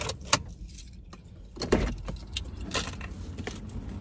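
Keys jangling with scattered clicks and light knocks as things are handled inside a car, over a low rumble; the sharpest knock comes about two seconds in.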